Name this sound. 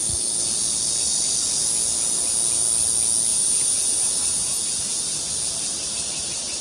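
insects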